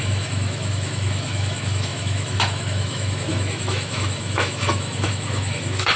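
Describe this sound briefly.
Kitchen knife clinking and scraping against a tray and cutting board as pieces of cooked pork large intestine are shifted: scattered light clicks.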